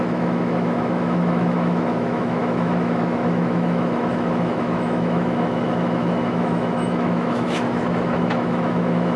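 Steady low machine hum with a few fixed tones, unchanging throughout. Near the end a couple of short clicks as the store's glass door is pushed open.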